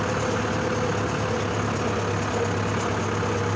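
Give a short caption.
Mahindra tractor's diesel engine running steadily, heard up close from the driver's seat.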